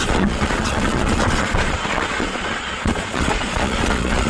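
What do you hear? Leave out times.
Mountain bike riding fast down a dirt forest trail: tyres rolling and crunching over dirt and roots, with frequent sharp knocks and rattles from the bike over bumps, and rushing noise of air over the microphone.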